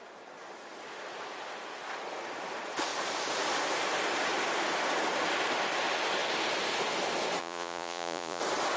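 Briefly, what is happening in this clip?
Small waves breaking and washing up a sandy beach. The surf rises and falls in long, slow swells.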